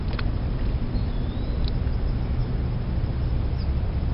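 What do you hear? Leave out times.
Outdoor lakeside ambience.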